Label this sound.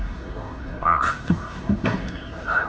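phone speaker voice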